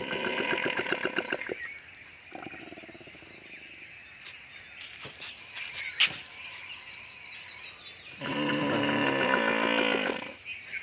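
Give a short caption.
Steady high-pitched drone of insects calling.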